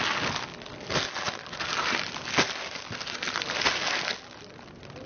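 Plastic packaging being crumpled and handled: a dense crinkling rustle with a few sharper crackles, dying away about four seconds in.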